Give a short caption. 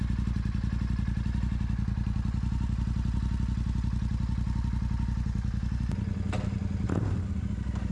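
Royal Enfield Super Meteor 650's parallel-twin engine idling steadily through an aftermarket Rhino Racing twin exhaust.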